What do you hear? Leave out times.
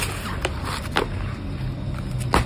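Books being handled by hand: pages flipping and paper rustling.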